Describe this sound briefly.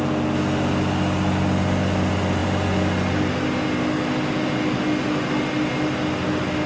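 Steady mechanical hum of hangar-deck machinery, several held tones over a background rush.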